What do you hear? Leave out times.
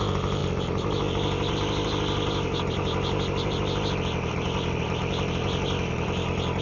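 Gas string trimmer engine running steadily.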